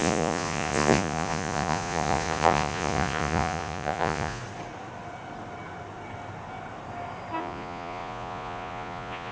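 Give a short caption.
Ohmi Railway 301F, a chopper-control electric train, approaching and passing close by, its wheels clacking over rail joints.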